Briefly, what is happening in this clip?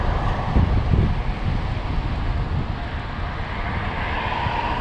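A motor vehicle going by.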